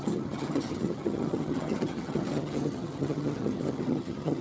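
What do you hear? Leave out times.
Railroad tank cars of a freight train rolling slowly past, their steel wheels clacking over rail joints with a steady rumble.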